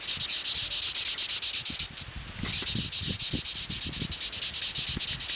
Sound of a cerambycidae bug (insect) São Sebastião da Grama - SP, Brasil - Sound of a cerambycidae bug (insect)
The cerabycidae is a insect who cut green and fresh branches in the top of trees to use it wood as food for it larvae.
São Paulo, Região Sudeste, Brasil, 22 February 2022